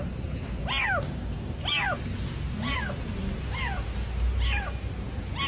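Kitten trapped behind closed lift doors meowing over and over, seven meows about a second apart, each rising then falling in pitch.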